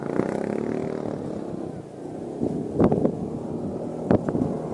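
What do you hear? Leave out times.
A 500 cc quad bike's engine revving as it pulls away and fading into the distance.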